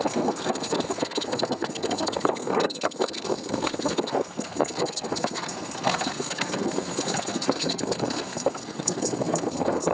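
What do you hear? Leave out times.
A pony's hooves clip-clopping steadily on a sandy dirt track as it pulls a cidomo, a small horse cart.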